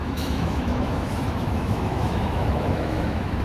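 Steady street traffic noise from a large vehicle running past, with a short sharp click about two-thirds of half a second in.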